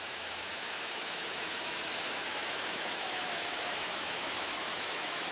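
Steady rushing of a mountain creek, growing louder over the first couple of seconds.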